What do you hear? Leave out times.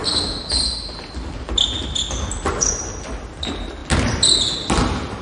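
A basketball bouncing and players' sneakers on a hardwood gym floor: irregular thuds of dribbles, catches and footfalls with short high sneaker squeaks, echoing in a large sports hall.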